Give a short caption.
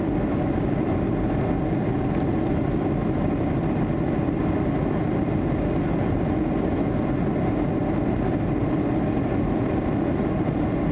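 Steady jet-engine rumble and cabin noise inside a Boeing 757-200 taxiing at low power.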